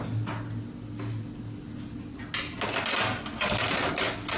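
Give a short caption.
A kitchen tap runs and water splashes onto a plate, with a string of sharp clicks and knocks from handling.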